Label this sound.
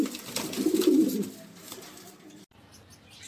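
birds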